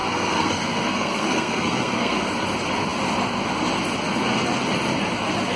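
Cabin sound of a Volvo B9SALF low-floor city bus under way: its Volvo D9A diesel engine running steadily, mixed with road noise.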